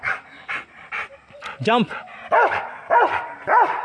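Rottweiler barking, about four loud barks roughly half a second apart in the second half, after softer huffs in the first half.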